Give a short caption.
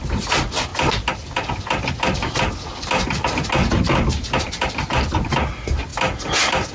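Gloved hand dabbing and rubbing acrylic paint onto a stretched canvas.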